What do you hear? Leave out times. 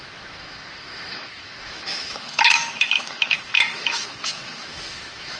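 Small hard objects clicking and knocking as fly-tying tools are handled on the bench.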